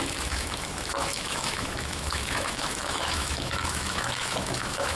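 Minced pork dumpling filling being stirred by a gloved hand in a porcelain bowl as an egg and flavoured oil are mixed in evenly: faint, irregular soft clicks and smacks of the wet meat against the hand and bowl.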